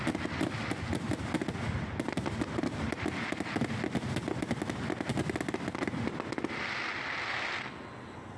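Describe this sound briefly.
Aerial fireworks shells bursting in rapid, dense succession, with repeated bouts of crackling.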